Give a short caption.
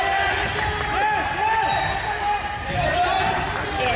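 A basketball bouncing on a hardwood gym court during live play, with players' and bench voices calling out.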